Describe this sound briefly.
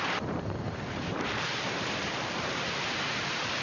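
Wind rush and motor noise picked up by the onboard camera microphone of a Mini Talon FPV plane in flight.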